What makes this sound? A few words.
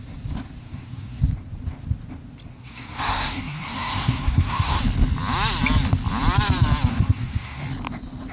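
dirt bike engine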